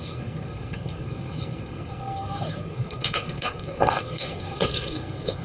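Hands handling and smoothing folded cloth, with a run of light clicks and taps that cluster about halfway through.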